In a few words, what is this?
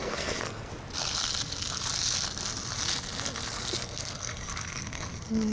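chewing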